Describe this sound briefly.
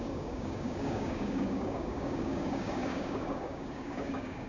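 KTT intercity through train, double-deck coaches with a Lok 2000 electric locomotive, running through a station at speed without stopping.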